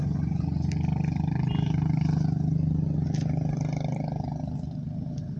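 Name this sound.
engine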